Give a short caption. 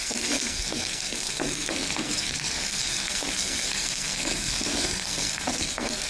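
Chopped onions, green chillies and curry leaves sizzling in hot oil in a clay pot, frying as a tempering. A wooden spatula scrapes and knocks against the pot over and over as they are stirred.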